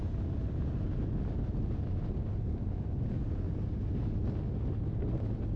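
Steady wind rush over a helmet microphone on a motorcycle moving at road speed, with the bike's engine and road noise underneath as a constant low rumble.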